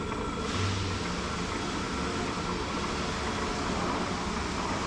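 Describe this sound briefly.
Steady mechanical running noise with a faint steady hum through it.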